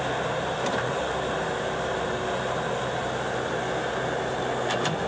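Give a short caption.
The 61 hp Doosan diesel engine of a Bobcat S570 skid steer loader running steadily while the loader works its bucket and drives across gravel.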